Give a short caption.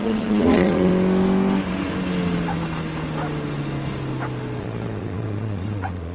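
K-swapped Honda Civic's inline four-cylinder engine heard from inside the cabin while driving.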